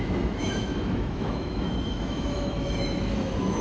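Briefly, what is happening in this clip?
New York City subway train pulling into the station, with a continuous rumble of wheels on rail and repeated high-pitched wheel squeal as it rounds the curve into the platform.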